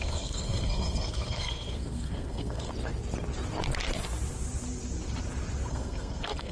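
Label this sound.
water splash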